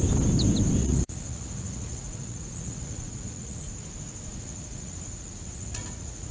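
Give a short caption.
Steady high-pitched trilling of an insect chorus.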